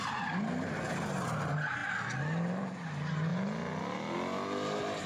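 Drift car sliding sideways, its engine revs rising and falling over and over, with tyres squealing and skidding on the asphalt.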